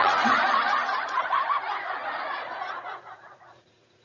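Laughter lasting about three and a half seconds, coming in right after a sharp click and trailing off shortly before the end.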